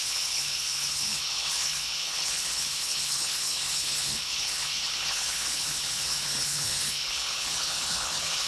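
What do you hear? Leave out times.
Angle grinder with a flap disc grinding and sharpening the steel teeth of a hedge trimmer blade set, a steady loud grind.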